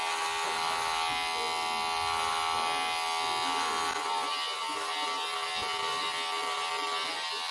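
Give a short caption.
Handheld electric carpet trimmer buzzing steadily as it shears the pile of a freshly tufted rug level.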